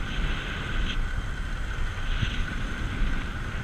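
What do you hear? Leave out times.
Wind buffeting the microphone on a moving electric bike.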